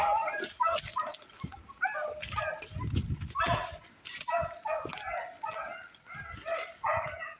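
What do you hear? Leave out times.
A pack of rabbit hounds baying in a ragged chorus, the sign of dogs running a rabbit's trail.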